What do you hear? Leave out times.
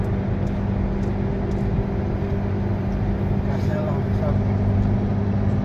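Car interior road noise while cruising on a motorway: a steady drone of engine and tyres with a low hum.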